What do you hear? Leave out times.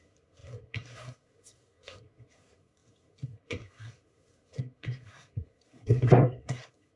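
Hands kneading a stiff cookie dough in a plastic mixing bowl: irregular soft thumps and squishes.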